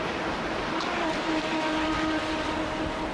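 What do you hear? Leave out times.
Surf and wind on the microphone.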